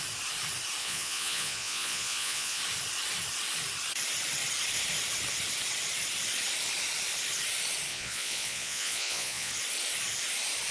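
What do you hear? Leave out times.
Angle grinder with a sanding disc abrading a pine block.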